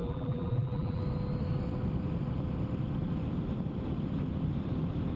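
A Hawk Sky foam RC plane's electric motor and propeller whine at a steady pitch, heard from an onboard camera, with heavy wind rush over the microphone.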